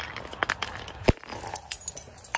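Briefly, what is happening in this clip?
Glass bottles tumbling down concrete steps: many sharp, irregular clinks and knocks, with glass breaking as they smash.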